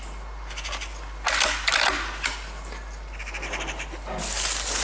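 Handling noise: a quick run of about five sharp clicks and knocks within a second, then a rustling hiss that builds near the end.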